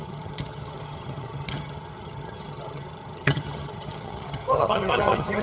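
A football struck once with a sharp kick about three and a half seconds in, the corner kick being taken, over a faint steady hum. Players' voices calling out near the end.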